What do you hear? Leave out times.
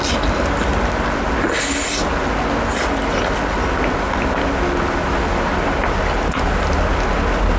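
Close-miked eating of fried chicken wings: bites, chewing and lip smacks pulling meat off the bone.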